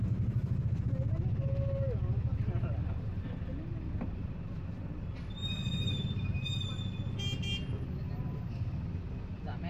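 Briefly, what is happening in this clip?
Street traffic heard from a moving vehicle.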